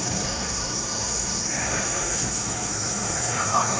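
Steady drone of car engines running slowly on a road, with a steady high-pitched hiss or buzz above it. Voices come in near the end.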